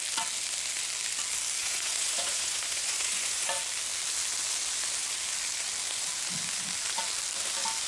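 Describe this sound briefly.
Chicken drumsticks frying on a cast-iron cauldron-lid griddle: a steady high sizzling hiss, with occasional light clicks of metal tongs on the lid as the pieces are turned.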